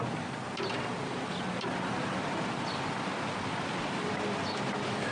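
Steady low hum of a barge's engine running, with a soft knock near the start, two short clicks in the first two seconds and a few faint high chirps.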